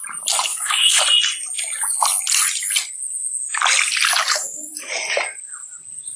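Hands splashing and squelching in shallow muddy water while pulling at a clump of water weeds. The splashes are small and irregular, and the loudest comes about halfway through.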